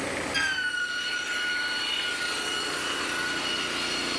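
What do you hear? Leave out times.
Wood-Mizer EG100 board edger running, its Kohler gas engine humming steadily as it drives the twin saw blades and feed conveyor.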